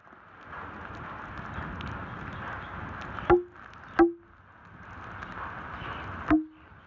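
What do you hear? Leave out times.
Heavy rain falling on a flooded road: a steady hiss of drops splashing on wet asphalt.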